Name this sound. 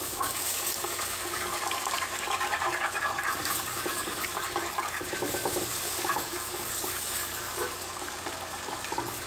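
sizzling butter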